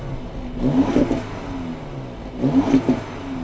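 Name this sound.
car exhaust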